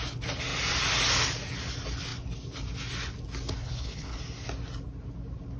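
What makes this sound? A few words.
fabric pouch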